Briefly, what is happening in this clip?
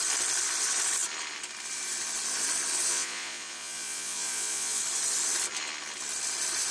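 Turning gouge cutting the outside of a large jacaranda bowl spinning on a wood lathe: a rushing, scraping noise of shavings coming off. It swells and drops again and again as each cut starts and stops.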